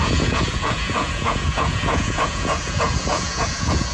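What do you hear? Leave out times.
Steam tank locomotive working past with a train.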